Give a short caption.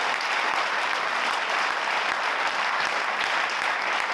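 Audience applauding, with a dense patter of many hands clapping throughout.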